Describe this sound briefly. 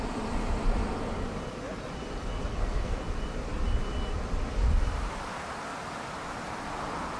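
Outdoor shipyard ambience.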